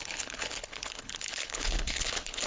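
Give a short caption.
A trading card pack wrapper being torn open and crinkled by hand.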